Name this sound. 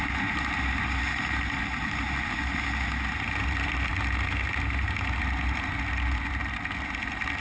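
wind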